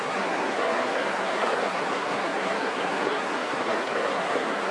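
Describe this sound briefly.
Steady, even rushing ambience of open water.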